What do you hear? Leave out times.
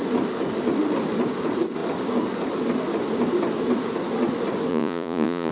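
Canon Pixma G3060 ink tank printer printing a photo on glossy paper: a faint, steady mechanical running of the print head and paper feed as the sheet feeds out.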